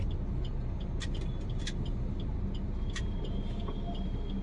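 Maruti Suzuki Swift ZDI's 1.3-litre four-cylinder diesel engine and road noise heard inside the cabin during slow driving, a steady low rumble. A few sharp clicks sound over it.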